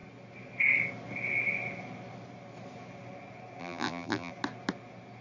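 A short high-pitched tone about half a second in, held in two parts, then four computer-mouse clicks in quick succession near the end.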